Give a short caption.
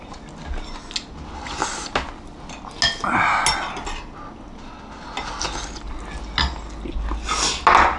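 Eating at a table: chewing and crunching green onion kimchi, with a spoon and metal chopsticks clicking against a ceramic bowl now and then.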